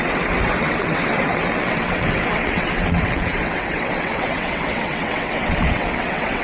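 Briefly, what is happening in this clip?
Shallow stream flowing over a gravel bed, a steady rush of water.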